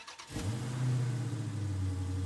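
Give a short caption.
Dodge Challenger Scat Pack's 392 HEMI V8, on its stock intake, cranking briefly on the starter, catching and flaring up.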